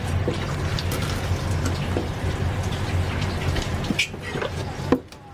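Tap water running and splashing onto a cutting board as sea bream are washed and cleaned under it with a knife, with small wet handling clicks. A single sharp knock on the board about four and a half seconds in.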